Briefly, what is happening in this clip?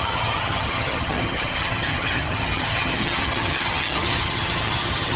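Northern Class 142 Pacer diesel railbus running slowly in alongside the platform. Its underfloor diesel engine gives a steady low rumble.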